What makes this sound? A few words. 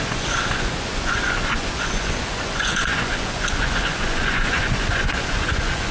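footsteps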